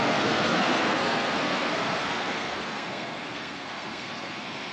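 Small ocean waves breaking and washing up a sandy beach, a rushing wash that is loudest at first and slowly fades over the next few seconds.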